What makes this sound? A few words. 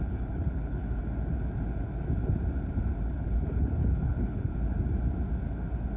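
diesel engine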